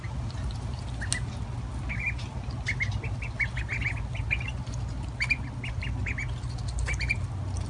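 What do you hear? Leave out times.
Ducklings peeping in many short, high calls, scattered irregularly, as they feed together, over a steady low rumble.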